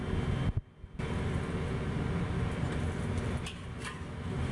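Zucchini pancake pan-frying in a wok over a gas flame: a steady sizzle. Near the end, a few clicks of a metal spatula against the wok as it is slid under the pancake.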